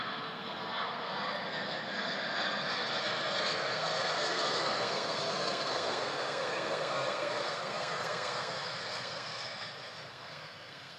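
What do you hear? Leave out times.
Airbus A330 airliner's twin turbofan engines on landing approach.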